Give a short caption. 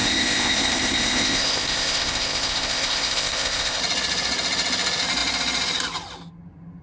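Hand blender with a whisk attachment whipping egg whites into meringue in a glass bowl.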